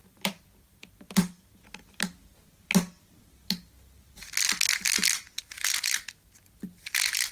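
Plastic pieces of an MGC Square-1 puzzle clicking and snapping as the puzzle is taken apart and handled: about half a dozen sharp single clicks, then quicker rattling runs of clicks in the second half.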